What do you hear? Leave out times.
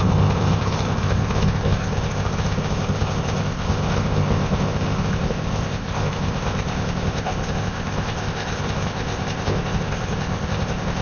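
Box Chevy Caprice coupe's engine idling with a steady low rumble as the car rolls slowly down off a tilt-bed trailer.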